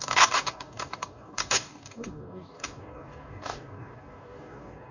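Sharp plastic clicks and snaps from a small clear plastic case being handled and worked open: a quick burst of clicks at the start, another under two seconds in, then two single clicks about a second apart.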